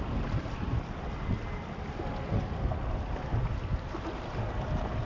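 Wind buffeting the microphone over the rush of water around a racing dragon boat, a gusty low rumble with no steady beat.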